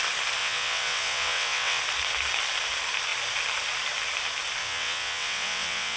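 Vegetables frying in mustard oil in a steel pot, with washed pumpkin greens piled in on top: a steady sizzle that slowly fades.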